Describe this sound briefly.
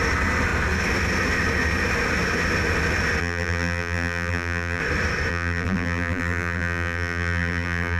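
Yamaha Blaster 200's single-cylinder two-stroke engine accelerating hard.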